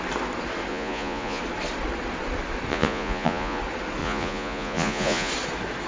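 Cardboard packaging being handled: a few short, scattered rustles and scrapes of cardboard as a product box is slid out of a shipping carton, over a steady faint hiss.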